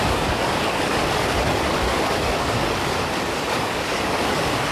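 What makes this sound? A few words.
boat engine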